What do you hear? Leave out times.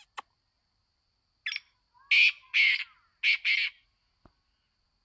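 Black francolin calling.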